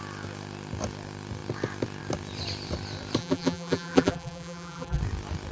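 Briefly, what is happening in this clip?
A boat's engine running with a steady low hum.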